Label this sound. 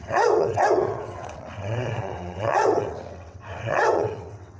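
dog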